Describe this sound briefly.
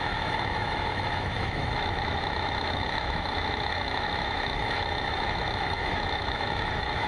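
ATV engine running at a steady pitch as the quad rides along a dirt trail.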